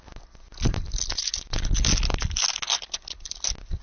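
Foil wrapper of a 2014 Bowman Platinum baseball card pack crinkling and tearing as it is opened by hand, in irregular crackles that are heaviest in the middle.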